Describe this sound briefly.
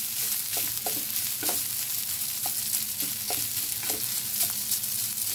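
Cold cooked rice sizzling in hot oil in a nonstick wok.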